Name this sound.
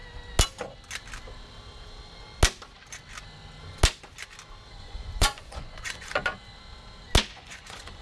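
air rifle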